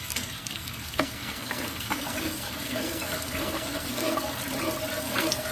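Thin, watery curry base swirling and sloshing as a long ladle stirs it round a large aluminium stockpot. The base has just been thinned with about a litre of water, so it sloshes instead of sizzling.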